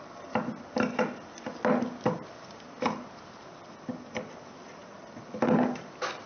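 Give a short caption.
Irregular clicks and knocks of plastic and metal parts as an air compressor's crankshaft assembly, with its connecting rods and ball bearings, is handled and seated into its 3D-printed frame.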